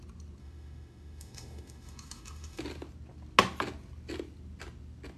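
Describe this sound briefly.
Drinking cola from a glass: a few swallows and small clicks.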